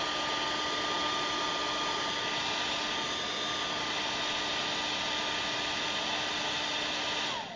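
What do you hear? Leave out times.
Hand-held hair dryer switched on with a click, its whine rising as the motor spins up.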